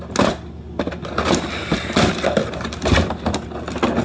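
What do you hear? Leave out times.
Cardboard toy-blaster box handled and pried at by hand: irregular clicks, taps and short scrapes of fingers and cardboard as the packaging is worked open.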